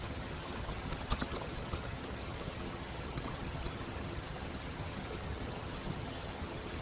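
Typing on a laptop keyboard: a quick run of key clicks in the first half, then a couple more later on, over a steady background hiss.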